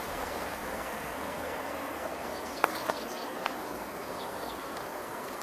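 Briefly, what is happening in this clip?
Outdoor mountain ambience: a steady rushing hiss.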